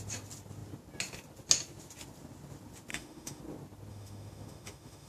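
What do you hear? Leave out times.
Scattered small metallic clicks and ticks of a wrench working on a power steering pressure switch as it is tightened into a new high-pressure hose fitting, over a faint steady low hum.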